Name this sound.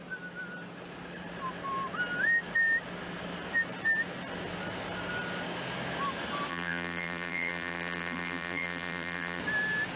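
train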